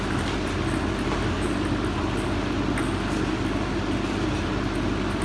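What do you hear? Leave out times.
Table tennis ball clicking off paddles and the table at scattered moments in play, over a steady hum of room noise.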